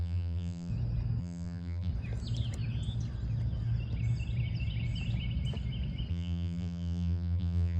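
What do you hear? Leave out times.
An alligator's jaws cracking a turtle's shell.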